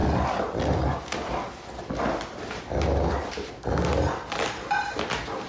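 Two Great Danes growling in play as they tug at a blanket, in short low bursts about once a second, with a few sharp clicks between them.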